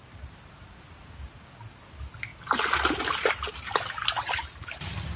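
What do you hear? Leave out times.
Insects trilling steadily at two high pitches over a faint outdoor background, with a couple of soft clicks.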